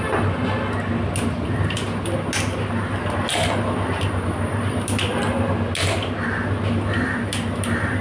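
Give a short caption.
Raw crab shells and legs cracking and snapping as they are broken apart by hand: scattered sharp cracks.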